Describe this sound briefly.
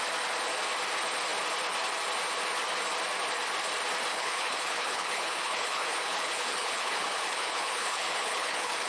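Milling machine face-milling the deck of a 1.9 TDI aluminium cylinder head: a steady, even cutting noise as the cutter skims the gasket face flat.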